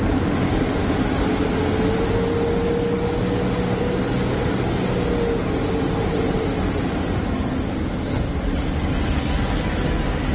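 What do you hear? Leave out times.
Bus's diesel engine heard from the front of the cab, running loudly.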